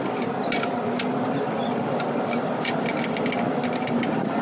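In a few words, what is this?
engine, pan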